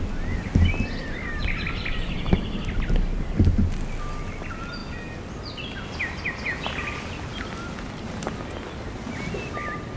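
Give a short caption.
Several wild birds singing, overlapping chirps and trills.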